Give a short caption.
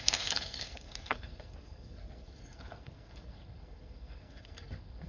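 Rustling and crackling with scattered sharp snaps.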